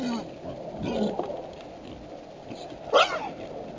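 Wild boars calling while feeding: two short, low grunting calls in the first second or so, then a louder, higher squeal about three seconds in.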